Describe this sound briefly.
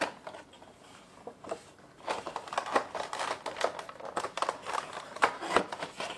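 Crinkling and rustling of a Funko Pop box's clear plastic tray and cardboard being handled, as the vinyl figure in its tray is worked out of the box.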